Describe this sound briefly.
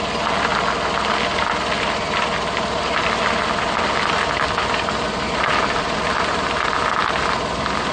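Suzuki Every van's three-cylinder engine idling steadily.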